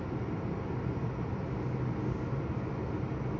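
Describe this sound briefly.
MTR M-Train electric multiple unit running at speed, heard from inside the passenger car: a steady rumble of wheels and running gear.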